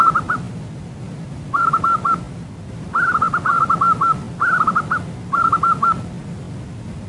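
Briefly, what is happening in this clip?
Female zebra dove (perkutut) calling.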